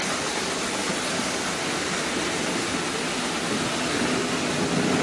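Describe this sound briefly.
Märklin H0 model trains running on the layout: a steady whir of their small electric motors and wheels rolling on metal track, with a faint steady hum.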